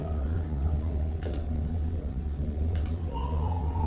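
Two computer mouse clicks, about a second and a half apart, over a low steady electrical hum.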